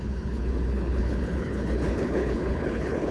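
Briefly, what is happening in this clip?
Cars of a Union Pacific freight train rolling past on the rails, a steady rumble of wheels on track that lasts throughout.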